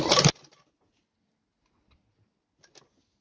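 Sewing machine stitching with rapid clicking, which cuts off abruptly about half a second in. Near silence follows, with a couple of faint clicks and a soft rustle near the end.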